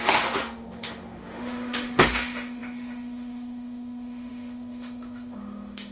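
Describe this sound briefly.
Rummaging in a wooden desk drawer.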